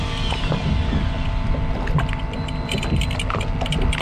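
Small boat rocking at sea: water lapping and slapping against the hull over a steady low rumble, with scattered small knocks.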